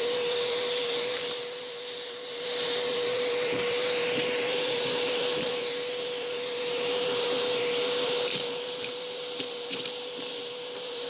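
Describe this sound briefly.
Vacuum cleaner with a crevice tool sucking up dry beans and lint from carpet.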